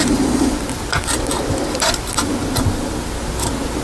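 A few light clicks and taps, spaced irregularly, as the metal cover of a car's rear wiper drive assembly is handled and pressed onto its housing; the loudest comes about a second in.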